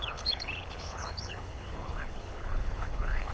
Siaudiniai, Lithuania, tractor and landscape
5 May 2012, 16:30